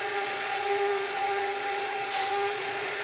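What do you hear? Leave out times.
CNC stone-engraving machine's water-cooled spindle running steadily as its bit carves letters into a stone slab: a steady whine over the hiss of cutting and coolant, with a lower hum that comes and goes.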